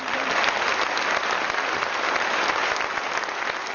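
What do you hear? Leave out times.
Audience applauding, many people clapping together.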